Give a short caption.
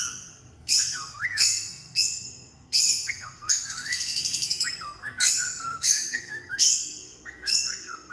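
Caged pet parrots, cockatiels and lovebirds, calling nonstop.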